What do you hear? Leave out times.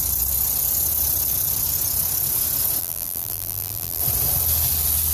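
Small live-steam vertical-boiler model locomotive running along garden track.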